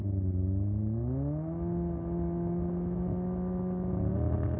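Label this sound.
motorcycle engine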